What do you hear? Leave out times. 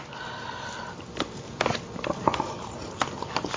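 Metal forks clicking and scraping on a plate, with chewing close to the microphone, as two people eat rice, gravy and fried chicken.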